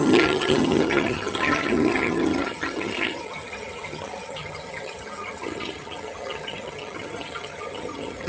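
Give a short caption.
A 1991 American Standard Yorkville toilet flushing.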